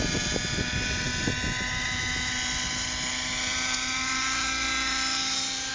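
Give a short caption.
X-Cell 90 RC helicopter's two-stroke glow engine and rotors whining in flight.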